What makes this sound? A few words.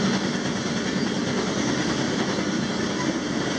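freight train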